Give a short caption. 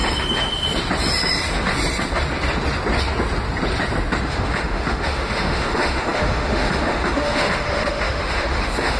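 R143 subway train pulling out and rolling slowly over switches.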